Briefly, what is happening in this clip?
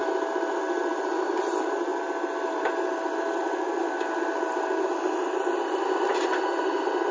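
JCB 3DX Plus backhoe loader's diesel engine running steadily under load, with a high hydraulic whine as the backhoe arm digs, swings and dumps soil.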